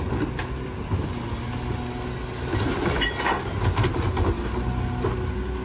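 Rear-loader garbage truck running while its hydraulic cart tipper lifts a blue recycling cart and dumps it into the hopper. There is a sharp knock at the start and a burst of clattering recyclables about two and a half to three and a half seconds in.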